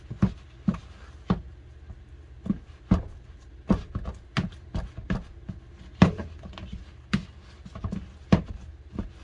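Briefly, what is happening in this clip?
A spatula mashing and stirring soft boiled-pumpkin and flour dough in a plastic bowl, knocking against the bowl in irregular sharp taps.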